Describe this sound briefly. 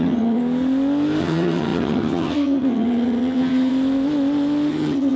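Turbocharged BMW E30's 2.5-litre M20 straight-six with an HX40 turbo, accelerating hard under full throttle, heard from inside the cabin.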